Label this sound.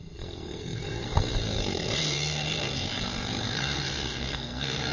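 dirt bike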